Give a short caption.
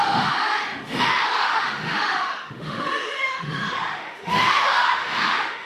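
Haka performed by a children's kapa haka group: many young voices chanting and shouting in unison over rhythmic thumps of stamping and slapping.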